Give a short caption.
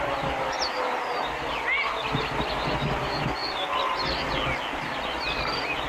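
A distant civil-defence siren, sounding for a test alarm, winds down.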